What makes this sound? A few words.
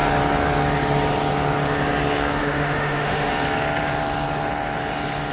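engine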